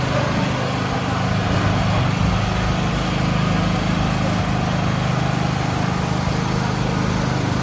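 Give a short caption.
A steady low mechanical hum, holding several fixed pitches, over an even wash of open-air street noise.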